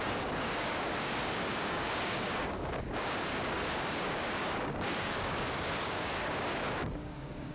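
Heavy wind rushing over a phone's microphone on a motorboat underway across open sea, loud and steady with a few brief dips. About seven seconds in, the wind noise falls away and the boat's engine comes through as a steady drone.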